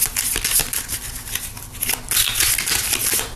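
A deck of tarot cards being shuffled by hand: a quick run of papery card clicks and flutters, loudest a little over halfway through.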